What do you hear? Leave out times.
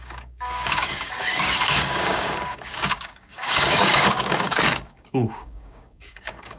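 The small electric motor and gearbox of a WPL C24 1/16-scale RC crawler whine steadily as it drives up a rock obstacle.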